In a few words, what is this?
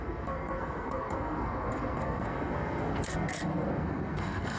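trowel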